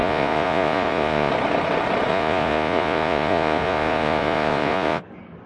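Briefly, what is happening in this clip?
Steady engine running sound, even in level throughout.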